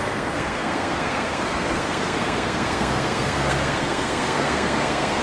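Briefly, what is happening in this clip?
Steady rushing of the Nishiki River running over shallow rapids below a wooden bridge.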